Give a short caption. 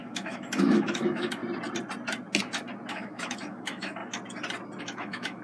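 Several nickel-plated wind-up alarm clocks ticking faintly together, their ticks overlapping out of step.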